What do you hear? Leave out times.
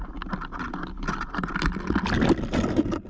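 Muffled underwater rushing and rumbling from water moving past a GoPro camera as it sinks on a fishing line, with irregular knocks and clicks as the camera and line bump about.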